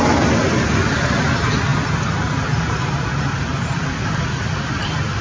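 Steady low rumbling background noise, even throughout, with no distinct events.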